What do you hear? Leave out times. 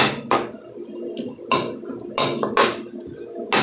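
Spatula scraping and knocking against a nonstick frying pan while stir-frying fried rice, in bunches of short, sharp scrapes, over a steady low hum.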